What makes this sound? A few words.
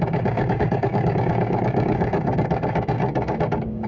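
impact driver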